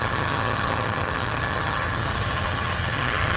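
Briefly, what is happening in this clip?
Small two-stroke weedeater engine driving a motorized sand board, running at a steady pitch.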